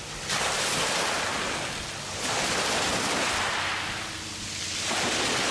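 Small waves washing in, a hissing surge about every two to three seconds, over a faint steady low hum.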